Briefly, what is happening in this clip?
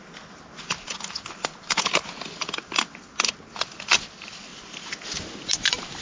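Plastic food pots and their wrapping being handled, torn and peeled open: scattered crinkles and sharp clicks.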